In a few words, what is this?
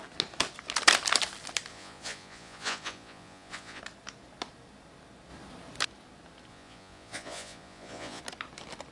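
street traffic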